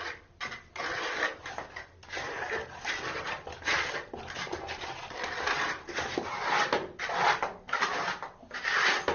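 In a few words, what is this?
angle grinder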